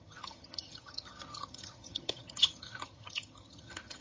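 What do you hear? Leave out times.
Dry slate pencil being bitten and chewed close to the microphone: many irregular, sharp crunches.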